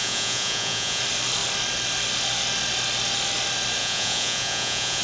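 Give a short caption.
Electric hair clippers running with a steady hum as they cut short hair.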